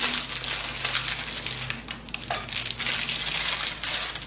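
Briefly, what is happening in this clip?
Plastic cookie packet crinkling and rustling as it is opened and handled, with irregular crackles.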